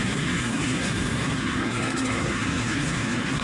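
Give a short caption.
Steady low hum of an idling vehicle engine.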